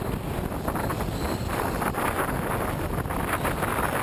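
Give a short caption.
Loud, steady rushing noise of wind buffeting a camera microphone mounted on a moving Sydney R-class tram's trolley pole, mixed with running vibration carried up the pole from the tram.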